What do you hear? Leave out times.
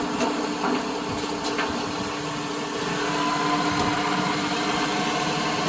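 Tow truck's flatbed winch running with a steady mechanical hum as it pulls the wrecked car by its chain.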